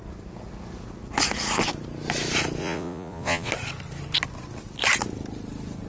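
Close rustling and crackling handling noise: a run of short, sharp bursts from about one to five seconds in, as something crumpled is handled among dry bamboo leaves and grass.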